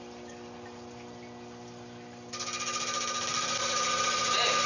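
Hi-Tech Diamond 6-inch saw running, its motor humming steadily as the thin diamond blade spins through its coolant water. About two and a half seconds in, the blade starts cutting into a slab of picture jasper, and a loud hiss with a steady high ring sets in and grows louder.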